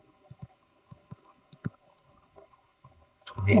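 A few faint, sharp clicks of a stylus on a pen tablet while writing, spaced out in near silence. A man's voice starts near the end.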